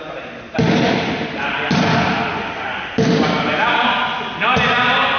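A large ball struck four times, about a second or so apart starting about half a second in, each impact echoing through the sports hall.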